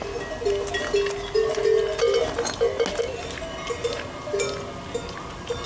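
A large metal livestock bell on a sheep's neck clanking irregularly, each strike ringing briefly. A single sharp click about three seconds in is the loudest moment.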